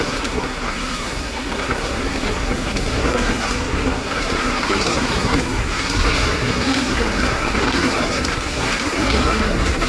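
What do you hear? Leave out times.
Mountain bike descending a dirt trail at speed.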